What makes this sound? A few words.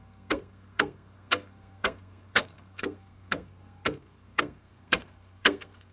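axe chopping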